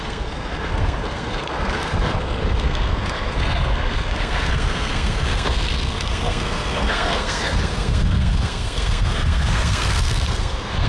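Wind buffeting the microphone of a bike-mounted camera as it rides along a paved trail: a low rumbling noise that gusts up and down, loudest about eight seconds in.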